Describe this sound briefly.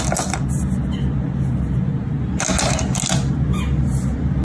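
Smoothed tumbled stones being dropped by hand into a rock tumbler barrel, clacking against the stones already inside. Irregular single clacks, with a few quick rattling clusters as several stones go in together, as the barrel is loaded for the pre-polish stage.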